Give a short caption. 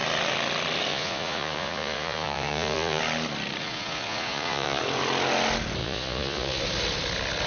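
Racing lawnmowers' small V-twin engines running hard at high revs.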